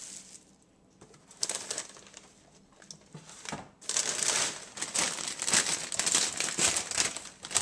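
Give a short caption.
Thin plastic bags crinkling as they are handled and opened out by hand, in irregular crackly bursts.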